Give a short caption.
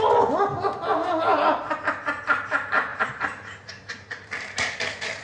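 A man laughing hard: first a long, wavering, high-pitched vocal sound.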